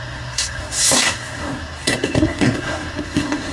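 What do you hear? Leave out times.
Handling of copper pipe and a tape measure at a work table.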